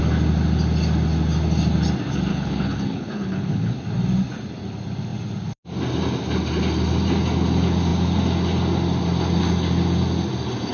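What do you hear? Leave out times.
Heavy diesel engines of Komatsu crawler bulldozers running with a steady low drone.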